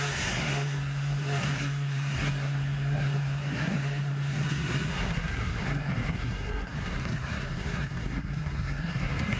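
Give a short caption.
Wolf Pitts Pro aerobatic biplane's engine and propeller running hard, heard through heavy wind rush on a camera mounted outside the aircraft.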